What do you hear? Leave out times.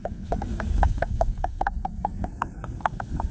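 Close-miked ASMR sounds: a makeup brush worked over the microphone, giving a low rustling rumble.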